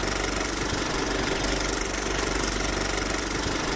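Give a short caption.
Steady mechanical running noise with constant hiss and a low hum, unchanging throughout.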